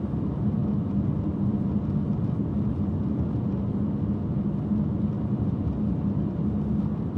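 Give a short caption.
Car driving at steady speed: continuous engine and tyre noise with a steady low drone.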